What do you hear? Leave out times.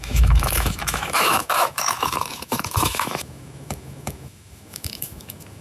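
Close-up handling of a zippered silicone pop-it purse.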